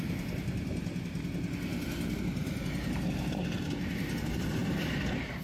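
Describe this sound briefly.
Off-road SUV engines working up a steep, rocky dirt trail, their steady hum growing louder as they approach.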